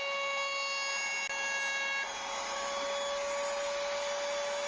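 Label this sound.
router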